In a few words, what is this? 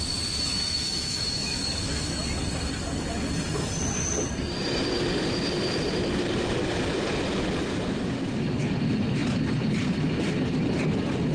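train wheels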